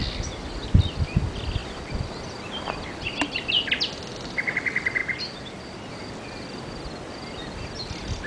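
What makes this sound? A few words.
birds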